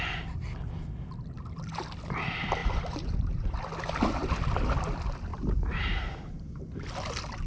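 Water splashing around a kayak in several short bursts while a hooked red drum is fought on rod and reel; the last bursts come near the end as the fish thrashes at the surface. A low wind rumble on the microphone lies underneath.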